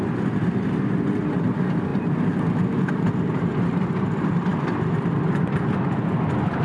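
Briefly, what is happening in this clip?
Miniature ride-on railway train running steadily along its narrow-gauge track, heard from a riding car: continuous running noise of the small locomotive and the cars' wheels on the rails, with a faint steady low hum.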